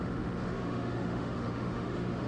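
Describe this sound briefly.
Light aircraft's engine and propeller droning steadily, heard inside the cabin in flight.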